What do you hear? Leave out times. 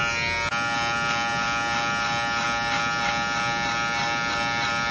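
White cordless electric hair clipper with a comb guard running with a steady buzz as it cuts short hair up the back of the neck.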